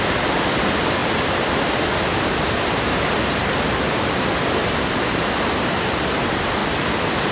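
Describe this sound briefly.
Niagara River rapids rushing through the gorge: a steady, unbroken rush of white water.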